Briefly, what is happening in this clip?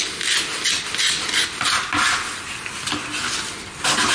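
Hand-sanding the edges of a small plywood knob with sandpaper.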